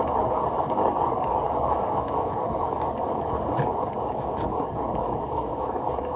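Paint-pouring turntable spinning a freshly coated canvas, giving a steady rumble that eases off slightly near the end.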